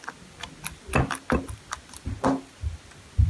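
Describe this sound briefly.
Sticky green slime being squeezed and stretched by hand, giving an uneven string of wet clicks and pops with soft low squelches between them.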